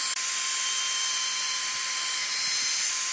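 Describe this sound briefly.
Compact trim router running steadily as it cuts along the edge of a pine frame.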